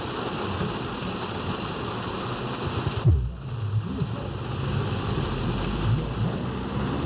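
Heavy rain drumming on a moving car, heard from inside, with the engine running low underneath. About three seconds in comes a single sudden loud low thump.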